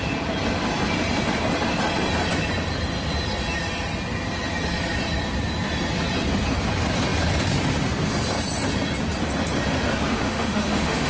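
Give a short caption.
Freight train cars rolling past close by: a loud, steady rumble and rattle of wheels on the rails, with high metallic wheel squeals at times.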